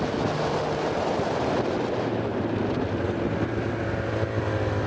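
Ski-Doo snowmobile engine running steadily while towing a snowboarder, with a broad rushing hiss over it.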